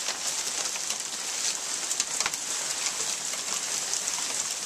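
A hailstorm: hail of about half an inch to an inch with heavy rain, pouring down in a dense steady hiss dotted with many small sharp clicks of hailstones striking the ground.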